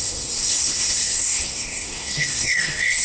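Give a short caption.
Steady high-pitched insect chorus, like crickets.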